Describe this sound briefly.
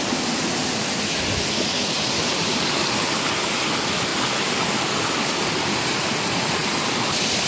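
Steady rush of water flowing and splashing over the rocks of a mountain stream, an even wash of noise that holds level throughout.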